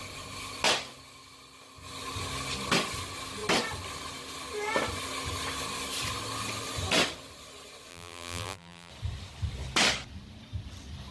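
Knife chopping frog meat on a wooden chopping board: about five sharp single chops, each a second or more apart, over a steady hum that stops about nine seconds in.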